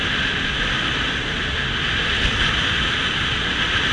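Small open boat under way: a steady rush of wind and water with a low rumble underneath.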